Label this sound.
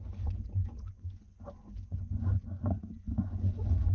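branches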